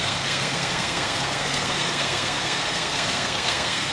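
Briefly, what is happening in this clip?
Rain falling.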